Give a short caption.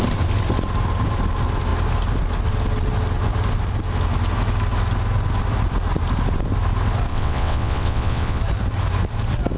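Tour boat's engine running steadily with a low drone, mixed with wind rumbling on the microphone.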